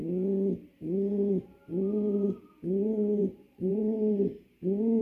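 Male pouter pigeon cooing over and over, about one coo a second, each a low call that rises and falls in pitch: the cock calling his hen to mate.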